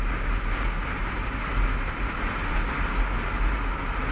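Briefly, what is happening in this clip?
Wind rushing over a helmet-mounted action camera on a Honda CBF500 motorcycle at road speed, over a low rumble from the bike.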